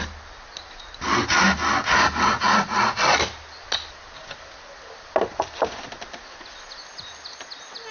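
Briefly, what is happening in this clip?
Wooden boards being cut with woodworking tools, in short clips joined by abrupt cuts: bursts of tool noise.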